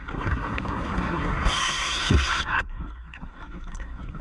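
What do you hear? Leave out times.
Scuba diver breathing through a regulator underwater.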